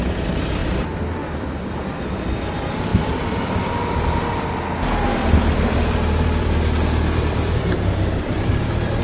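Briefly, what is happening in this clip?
Street traffic: a car engine running with road noise.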